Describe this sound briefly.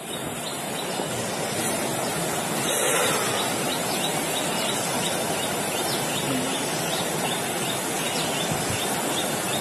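Steady outdoor noise with a run of short, high, quickly repeated animal calls.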